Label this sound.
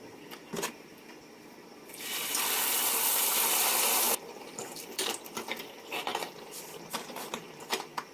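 frying oil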